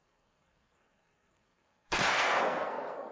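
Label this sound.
rifle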